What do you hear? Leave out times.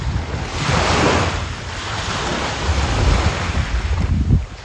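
Small waves washing in and out on a sandy shore.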